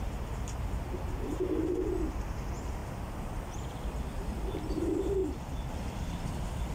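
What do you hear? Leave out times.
Pigeons in a dovecote cooing.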